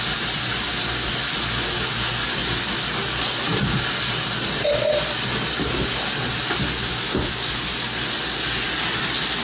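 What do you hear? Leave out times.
Cod fillets frying in oil in a skillet, a steady sizzle, with a few light knocks scattered through it.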